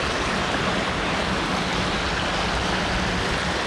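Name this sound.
river rapid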